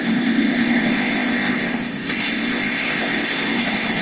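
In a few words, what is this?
vehicle engine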